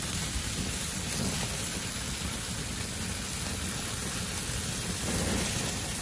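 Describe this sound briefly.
Sauce-glazed pork spare ribs and chicken drumsticks sizzling on a gas grill over open flame.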